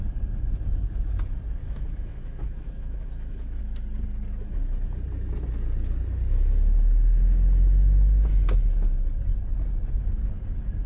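Motorhome engine and road rumble heard from inside the cab while driving slowly. The low rumble swells for a couple of seconds past the middle, with one sharp click near the end.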